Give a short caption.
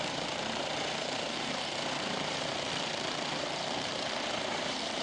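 Helicopter engine and rotor running with a steady, unchanging noise.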